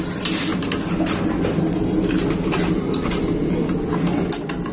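Hand work on the fuel fittings of a stopped Yanmar diesel engine while its fuel line is refitted for bleeding: a couple of sharp metallic clicks, one just at the start and one about four and a half seconds in, over a steady low hum.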